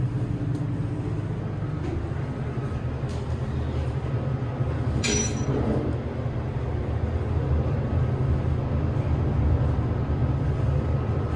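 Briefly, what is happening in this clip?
Montgomery traction elevator cab travelling down, a steady low rumble of the ride heard from inside the car.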